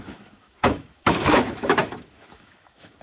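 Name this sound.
knocking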